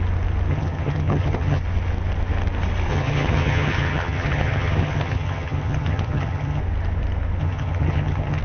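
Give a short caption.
Steady rain noise outdoors: an even hiss of falling rain over a constant deep rumble, as of wind on the microphone or distant traffic.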